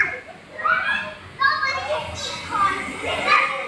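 Young children's voices, talking and calling out while playing.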